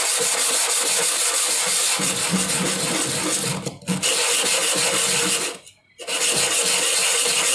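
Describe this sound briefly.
A small block of sono kembang (angsana) wood rubbed by hand back and forth on a sheet of sandpaper: a dry scratchy sanding sound in rapid strokes. It stops briefly several times as the hand pauses.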